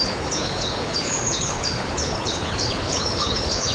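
Small songbirds chirping in woodland: a steady run of short, high notes, many of them falling in pitch, over a faint background hiss.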